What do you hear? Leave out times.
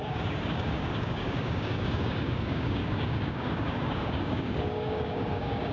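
Heritage passenger carriages rolling steadily past at speed, wheels running and clattering over the rails.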